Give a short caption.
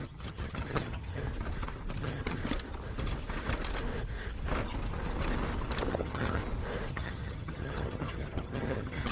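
Mountain bike descending a rough enduro trail, heard from a rider-mounted camera: wind buffets the microphone over the tyres rolling on dirt, with frequent sharp knocks and rattles from bumps.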